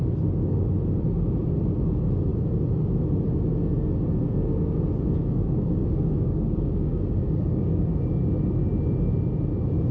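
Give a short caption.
Steady low cabin drone of an Airbus A320 in flight: engine and airflow noise, heard from inside the cabin by the wing.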